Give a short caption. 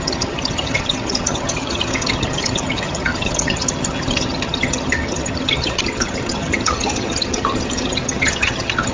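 Small tabletop artificial waterfall fountain running, water trickling down its rock face and dripping into the basin. Frequent irregular drips and splashes sit over a steady hiss of falling water and a faint steady hum.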